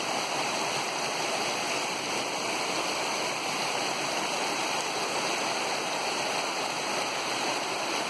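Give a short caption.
Small creek cascading over rocks in a short step, the water rushing and splashing steadily.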